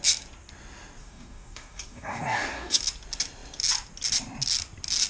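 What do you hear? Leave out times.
Hand ratchet clicking as it is worked back and forth on a bolt.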